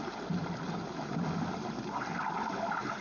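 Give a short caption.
Water running steadily in a pool, with an even rushing sound and small splashy flickers.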